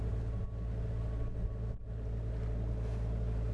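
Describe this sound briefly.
Sailing yacht under way, with a steady low drone of its engine running and wind and water rushing past.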